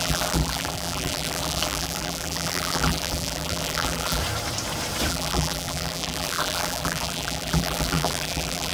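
A spatula stirring chicken and vegetable masala in a nonstick wok over the heat: a faint steady sizzle with soft scrapes and a few knocks of the spatula against the pan.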